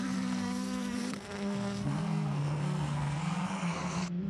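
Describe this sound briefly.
Helicopter rotor and engine noise with a rally car's engine beneath, its pitch stepping and swooping up and down as it revs through the gears.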